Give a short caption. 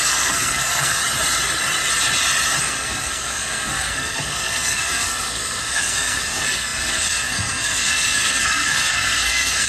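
South Eastern and Chatham Railway O1 0-6-0 steam locomotive pulling away, with a steady hiss of steam over a low rumble.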